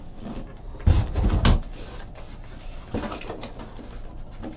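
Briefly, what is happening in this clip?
Hands handling and opening a metal Upper Deck Exquisite Basketball box tin on a tabletop: a long irregular series of sharp knocks, taps and clicks.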